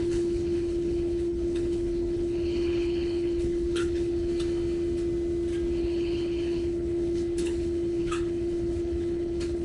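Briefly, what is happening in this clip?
Inside a city bus: a steady single-pitched hum over a low, constant engine rumble.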